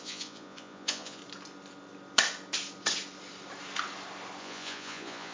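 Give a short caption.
Hands handling a mirrorless camera body and small parts: irregular small clicks, taps and rustling.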